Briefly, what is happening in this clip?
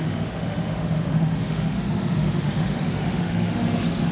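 Racing stock car engines as a pack of cars runs laps at speed, a loud, steady drone of several engines together.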